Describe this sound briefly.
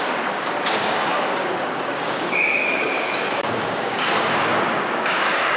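Ice hockey game heard from the stands: steady crowd and arena noise in a large reverberant rink, with sharp clacks and thuds of sticks, puck and boards.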